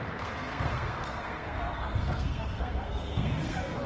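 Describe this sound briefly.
Echoing sports-hall din of players' voices, with a volleyball bouncing on the wooden floor in several low thumps.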